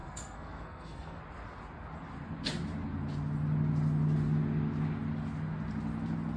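A sharp click about three seconds in, then an engine's steady hum that swells over a second or two and holds.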